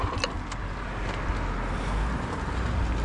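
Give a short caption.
Small-displacement motorcycle engine running while riding, a steady fast pulsing.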